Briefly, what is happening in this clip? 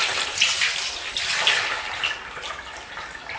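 Water churning and splashing in a plastic basin as a submerged 12 V micro brushless DC water pump runs and jets water beneath the surface.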